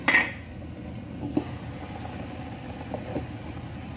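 Wok of broth heating on a gas stove burner under a glass lid, giving a steady low rushing sound, with a short clatter of cookware just after the start and a few faint knocks later.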